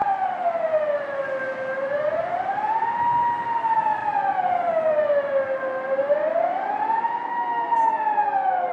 Rue de Bernex, Bernex, Suisse - Swiss Alarm sirens Test
Test des sirènes d'alarme dans toute la Suisse le premier mercredi de février.
Test of alarm sirens throughout Switzerland on the first Wednesday of February.
Rec: Zoom F2n + proceed